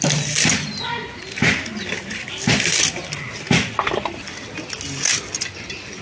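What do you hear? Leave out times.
Vegetable stalks being sliced on a boti, a fixed upright kitchen blade.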